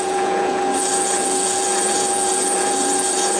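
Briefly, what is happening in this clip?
Metal lathe running with a steady tone while a turning tool faces a mild steel valve eccentric mounted on a mandrel.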